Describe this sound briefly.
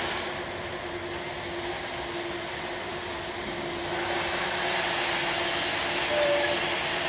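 Steady workshop background noise: a constant hum under an even rushing wash.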